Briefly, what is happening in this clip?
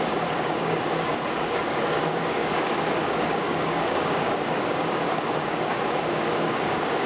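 Liebherr R 950 Demolition long-front excavator at work on a concrete building: its diesel engine running steadily under a continuous rumble of concrete being crushed and rubble falling.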